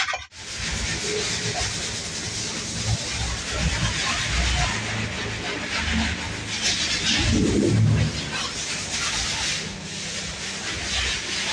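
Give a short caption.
Hand-sanding a painted wall with a small sanding block: repeated rubbing strokes that form a steady scratchy hiss.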